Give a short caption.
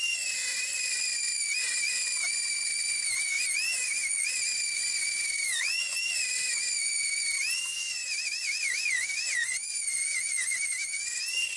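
Dremel rotary tool with a small grinding stone whining at high speed as it grinds the inner lip out of a PVC pipe fitting, its pitch dipping and recovering as it is pressed into the plastic.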